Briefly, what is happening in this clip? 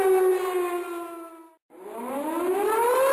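Air-raid siren wailing.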